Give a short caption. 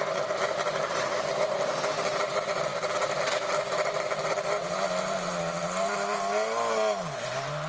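Indy car engine running in the pit.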